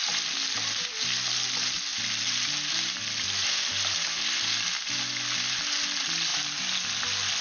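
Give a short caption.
Chicken-breast pieces and freshly added chopped onion sizzling in hot oil in a frying pan: a steady hiss throughout, while a wooden spatula stirs them.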